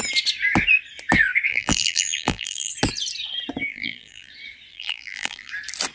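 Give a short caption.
A small hand axe chopping a slab of stiff dried salt cod on a wooden log.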